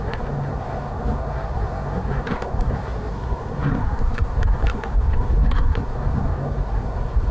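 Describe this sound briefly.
Honey bees buzzing steadily around an open frame of brood comb, with a few faint light clicks scattered through.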